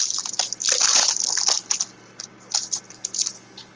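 Foil trading-card pack wrapper crinkling as it is torn open, in a dense run of sharp crackles over the first two seconds, then a few lighter rustles.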